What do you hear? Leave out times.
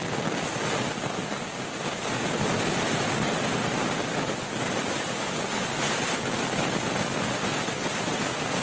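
Heavy storm rain pouring down, a steady dense hiss crackling with drops striking hard surfaces.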